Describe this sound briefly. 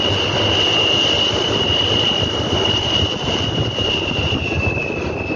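Steady engine and road noise inside a bus driving along a rough dirt mountain road.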